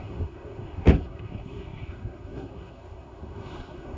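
A car's rear passenger door shut once with a single solid thud about a second in, over a steady low rumble of outdoor air.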